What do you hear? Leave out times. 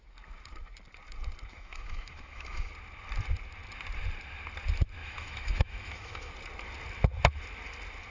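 Wind rushing over the microphone of a fast-moving longboard ride, with the rolling rumble of the wheels on asphalt: a steady rush that grows slightly louder as the board gathers speed.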